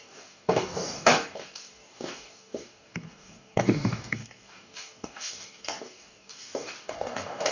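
Irregular knocks, clicks and rustling of someone moving about and handling things close to a phone in a small, echoey room, busier and louder near the end.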